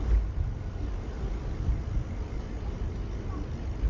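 Wind buffeting the microphone of a camera carried on a moving bicycle: a low, fluttering rumble that rises and falls in level.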